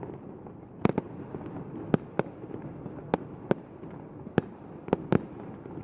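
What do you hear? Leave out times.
Fireworks display.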